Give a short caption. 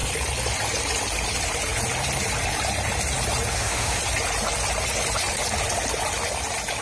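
Pumped water trickling and splashing steadily from a hydroganic installation's PVC pipes into the pond below.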